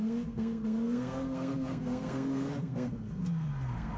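Mercedes-Benz C280 (W202) engine, its exhaust open from the catalytic converter back, revving up steadily under power and then dropping off about three seconds in, before picking up again near the end. Heard from inside the car's cabin.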